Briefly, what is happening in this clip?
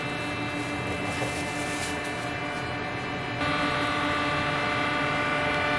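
Steady machine hum at one fixed pitch.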